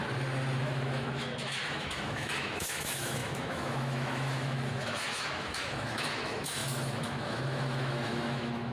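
Loud, steady industrial machinery noise, with a low hum that switches on and off in stretches of about a second.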